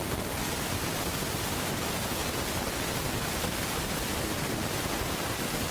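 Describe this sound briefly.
Loud steady hiss, like static, filling the whole recording from low to high pitches.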